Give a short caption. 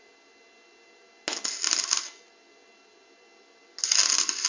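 Stick (arc) welding: three short bursts of the electrode arc crackling and sizzling as plug welds are laid through drilled holes in a steel flat bar.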